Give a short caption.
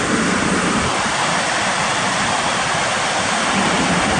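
Steady rushing of a fast mountain river running full and in spate, water pouring over rocks and small cascades.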